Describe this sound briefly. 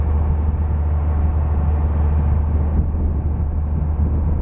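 A Case IH Magnum tractor's diesel engine runs steadily while driving a John Deere 7721 pull-type combine harvesting wheat, together with the combine's threshing machinery. The result is a steady, loud low drone.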